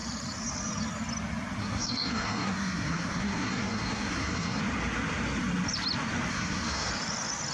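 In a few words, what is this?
bird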